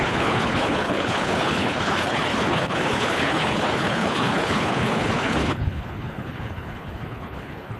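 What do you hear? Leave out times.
Heavy storm waves on Lake Superior crashing against rock cliffs: a steady rushing surf noise.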